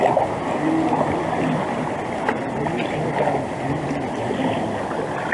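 Kayak-style paddles dipping and splashing in calm river water beside inflatable canoes, with low water lapping against the hulls and a few sharper splashes near the start and near the end.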